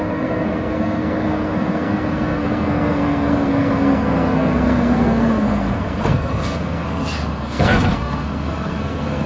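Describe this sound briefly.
Mack LR garbage truck with a McNeilus body and Curotto-Can arm at work. The engine revs up and settles, and a steady whine later slides down in pitch.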